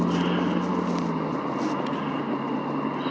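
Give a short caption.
A convertible sports car pulls away and drives off down the road.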